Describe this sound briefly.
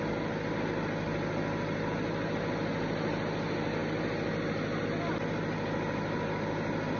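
Diesel engine of a JCB 3DX backhoe loader running steadily close by.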